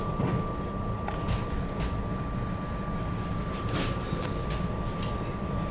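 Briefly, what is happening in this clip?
Steady low hum inside a SEPTA regional rail car standing at a station, with a thin, steady high whine and a few light clicks and knocks.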